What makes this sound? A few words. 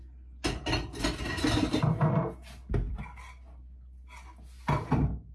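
dishes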